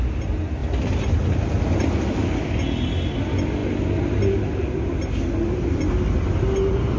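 Double-decker bus driving past close by and pulling away, its engine a steady low rumble over street traffic noise.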